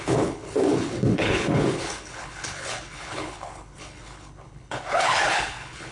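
Several short rubbing, rustling noises in irregular bursts, with a brief total dropout a little past the middle.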